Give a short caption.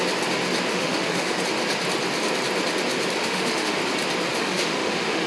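Steady mechanical rush and hum.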